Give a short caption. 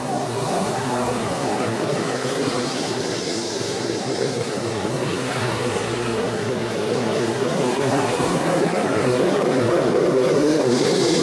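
Ocean surf: a rushing wash of waves that swells and ebbs slowly.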